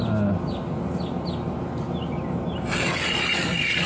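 A bird chirping over and over, short falling chirps about twice a second. About three seconds in, a rough scraping sound starts and grows loudest just before the end.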